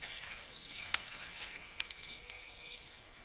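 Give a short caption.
Steady high-pitched insect chorus.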